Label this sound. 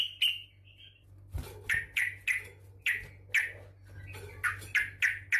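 bulbul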